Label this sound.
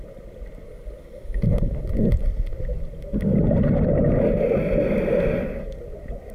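scuba bubbles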